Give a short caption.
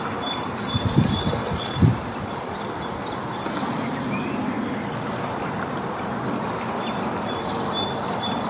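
Outdoor ambience: a steady hiss of background noise, with small birds singing on and off and a faint run of evenly spaced high pips at times.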